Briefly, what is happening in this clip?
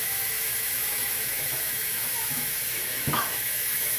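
A tap running steadily into a sink, an even hiss of water.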